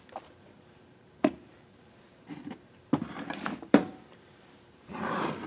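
Metal electric-motor parts handled on a workbench: a few clicks and knocks, a cluster of clatters with the loudest clunk about three and a half seconds in as the end bell and rotor are set down, then a short scrape of about a second near the end as a part slides on the bench.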